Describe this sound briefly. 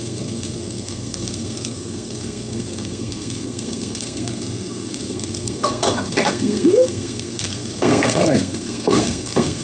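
Fried rice sizzling steadily in a frying pan.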